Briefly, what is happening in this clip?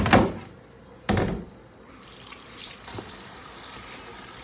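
Kitchen tap water splashing into a sink in three short bursts.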